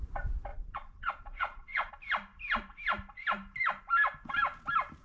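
Elk chuckles blown on a hunter's elk call close by: a fast run of about fifteen short grunting notes, each dropping in pitch, about three a second. This is the chuckle sequence a bull elk gives after bugling, used here to call to a bull.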